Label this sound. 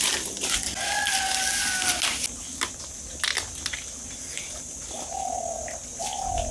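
rooster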